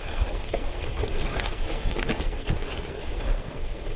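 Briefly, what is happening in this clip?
Gravel bike rolling along a wet gravel-and-dirt track: tyres crunching over stones with many small clicks and rattles from the bumps, over a steady low rumble of wind on the microphone.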